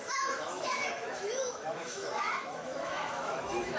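Indistinct voices of people talking, children among them, with a short loud high-pitched cry about a third of a second in.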